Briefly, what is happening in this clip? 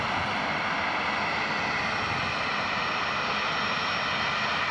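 Jet airliner engines at taxi power, a steady whine made of several high tones.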